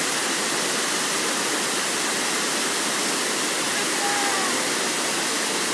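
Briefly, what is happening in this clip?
Steady rush of river water pouring over a weir.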